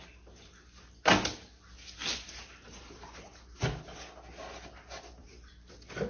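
A few sharp knocks and clunks from a screwdriver and gloved hands working the upper radiator hose and its clamp loose at the radiator. The loudest comes about one and a half seconds in, another about four seconds in, with smaller ones between and near the end.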